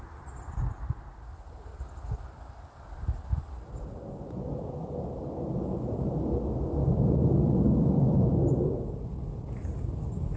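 Footsteps through dry grass and gravel, growing louder as the walker approaches, with a low rumble and a few soft knocks early on.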